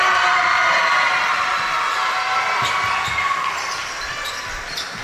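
Basketball bouncing on an indoor court during a game, with voices shouting over it for the first few seconds.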